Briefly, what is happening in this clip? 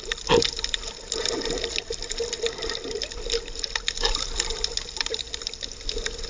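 Underwater sound picked up through an action camera's waterproof housing: muffled water noise with frequent sharp clicks and crackles and a faint steady hum.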